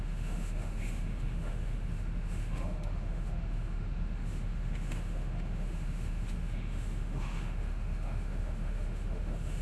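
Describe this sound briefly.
Steady low rumble of a stationary intercity bus idling, heard from inside its cabin, with faint voices.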